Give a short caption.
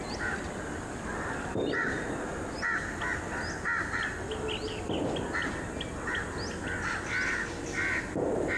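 Crows cawing repeatedly.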